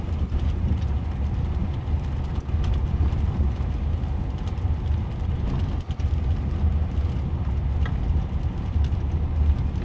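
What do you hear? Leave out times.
A vehicle driving along a lane.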